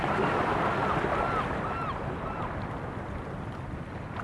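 Sea ambience of waves and wind, a steady rush, with a series of short arched high calls repeating about twice a second over the first two and a half seconds; the whole fades down toward the end.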